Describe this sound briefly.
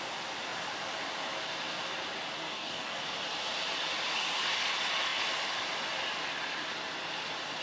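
Boeing 757-300 jet engines running at low taxi power as the airliner rolls slowly past.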